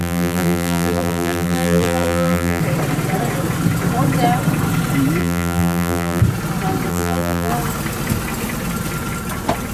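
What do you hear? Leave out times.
Longtail boat's engine running steadily under way, a continuous low drone, with a few sharp knocks standing out above it.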